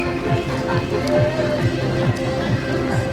Many middle-aged women are dancing and dance aerobics
Sony Hi-MD MZ-RH1 +Sony ECM-MS907